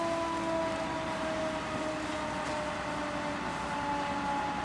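A burning van being doused with a fire hose: a steady, dense rushing hiss from the water stream, the fire and the steam. Over it sounds a sustained tone that slowly falls in pitch.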